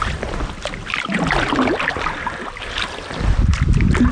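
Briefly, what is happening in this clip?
Water splashing and dripping around a kayak being paddled through calm water.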